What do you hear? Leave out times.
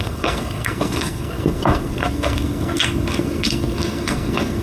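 Close-up eating sounds: chewing and crunching mouthfuls of curry rice and pickled vegetables.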